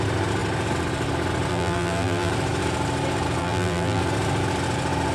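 The engine on a squid-fishing boat running steadily: a constant, even mechanical drone with no change in speed.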